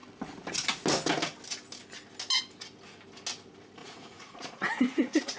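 A Duvo Plus vinyl squeaky dog toy, shaped like a dog biscuit, squeaks once, briefly and high-pitched, about two seconds in. Clicks and rustles of the toy being handled come before and after it.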